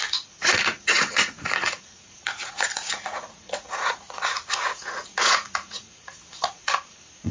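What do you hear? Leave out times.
Phone box and packaging being handled and opened: irregular crinkling and tearing with sharp clicks and knocks, in short bursts.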